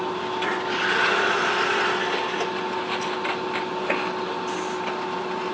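Steady machine hum, with a hissing whir that swells and fades about half a second in. A few light clicks and taps follow as small gearbox parts and a screwdriver are handled on a wooden workbench.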